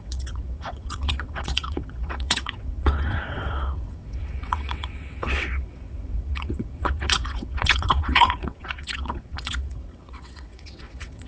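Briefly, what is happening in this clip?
Close-up eating sounds of vanilla ice cream in a wafer cone: repeated bites and chewing, with crisp crackling crunches of the wafer.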